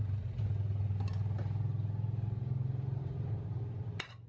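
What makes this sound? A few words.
engine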